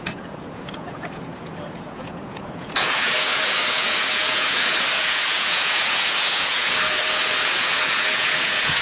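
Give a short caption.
Electric angle grinder with a flap disc grinding steel.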